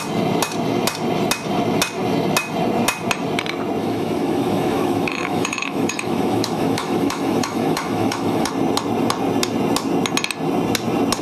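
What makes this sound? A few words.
hammer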